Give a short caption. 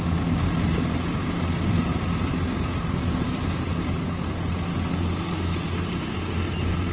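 Kubota DC70 rice combine harvester's diesel engine running steadily with a low hum while harvesting, slowly growing fainter as the machine moves away.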